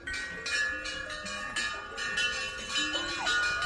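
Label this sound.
bell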